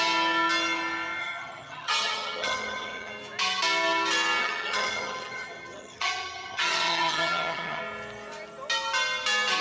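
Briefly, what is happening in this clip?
Ring of five church bells in E3, cast by De Poli in 1949, rung in the Brescian concerto style. Quick strokes of different pitches overlap, and each bell's tone lingers.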